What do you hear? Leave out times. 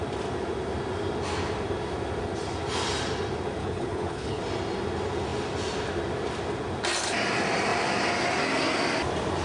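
Steady roar of glassblowing hot-shop burners (furnace and glory hole).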